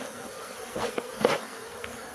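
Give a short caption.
Honeybees buzzing steadily around their disturbed colony, with single bees now and then passing close in short, louder buzzes.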